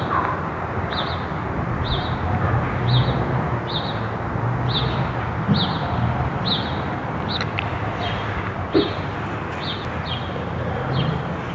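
A bird calling over and over, one short high chirp roughly every second, over a steady low background hum. Two brief soft knocks come about halfway through and again a few seconds later.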